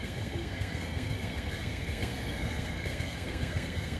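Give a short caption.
Container freight train's flat wagons rolling past at close range: a steady heavy rumble of wheels on the rails with the odd click, and a high, steady squeal from the wheels held throughout.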